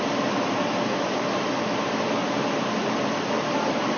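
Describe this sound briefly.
Laser engraver running as its head traces fine lines: a steady, fan-like whir with a few faint steady hums underneath.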